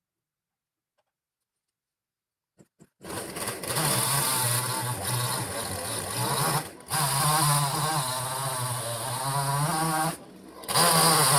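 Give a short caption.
Two-stroke chainsaw running at high revs, its pitch wavering, heard through a closed window.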